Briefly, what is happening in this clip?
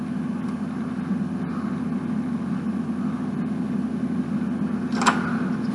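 Plastic Lego pieces clicking as they are pressed and fitted together by hand.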